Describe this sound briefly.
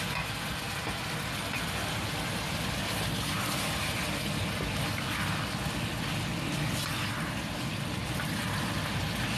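Pork ribs, corn and bell pepper sizzling steadily in a nonstick wok as they are stir-fried, with irregular clicks and scrapes of the spatula against the pan.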